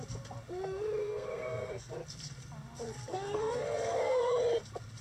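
Chickens calling: two long, drawn-out calls about two seconds apart, the second louder and rising before it cuts off sharply.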